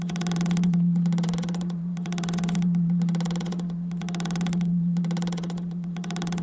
Randonnai (Orne)
Église St-Malo
la volée
Normandie, France métropolitaine, France, 16 October